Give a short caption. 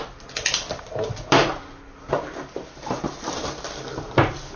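Cardboard trading-card blaster box being handled and opened by hand: rustling and scraping, with a few sharp clicks.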